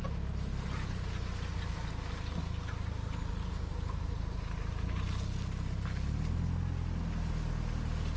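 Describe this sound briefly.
Vehicle engine running steadily while driving along a muddy track.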